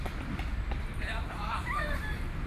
The park at night, Children's play area, Traffic Sound, Environmental sounds
Please turn up the volume a little
Binaural recordings, Sony PCM D100 + Soundman OKM II